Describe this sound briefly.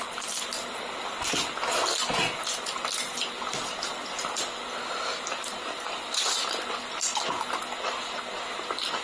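Close-up eating sounds of two people eating rice and curry with their hands: wet squishing as fingers mix the food on metal plates, and chewing with many scattered sharp mouth clicks and smacks.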